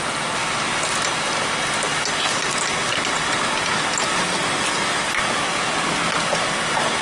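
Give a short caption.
Sparse, irregular metal clicks and ticks of hand tools as a bit driver fitted with a socket adapter is turned to tighten a carburetor mounting nut on a lawnmower engine.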